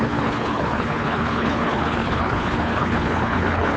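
Steady hum of distant road traffic, even and unbroken.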